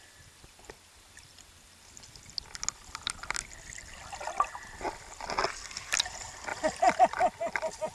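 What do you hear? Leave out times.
Underwater water noise.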